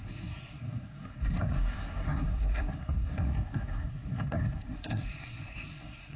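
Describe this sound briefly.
Sea kayak on the water: a steady low rumble of water and wind against the hull and microphone.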